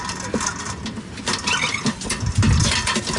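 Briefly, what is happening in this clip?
Irregular clicks, taps and scraping as a metal LED flood light is handled and fitted onto its wall bracket.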